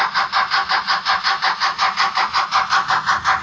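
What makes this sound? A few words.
model steam locomotive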